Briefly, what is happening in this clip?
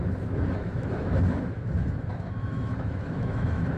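BART train running at speed, heard from the cab: a steady rumble of wheels on rail.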